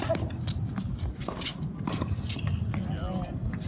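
Tennis ball struck by rackets during a doubles point: a sharp serve hit just after the start, then several more hits and bounces, the clearest about one and a half and two seconds in, with faint voices near the end.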